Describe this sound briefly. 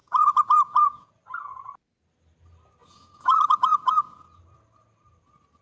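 Zebra dove (perkutut) singing.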